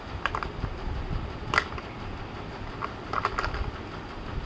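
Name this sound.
plastic box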